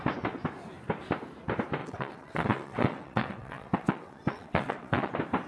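Fireworks display: a rapid volley of sharp bangs, several a second, thinning out near the end.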